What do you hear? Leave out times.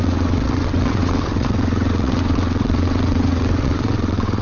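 Honda Dominator NX650's single-cylinder four-stroke engine running steadily.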